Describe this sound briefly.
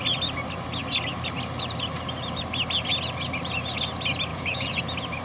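A flock of young Silver Grey Dorking chicks, with a buff Cochin and a light Brahma among them, peeping continuously.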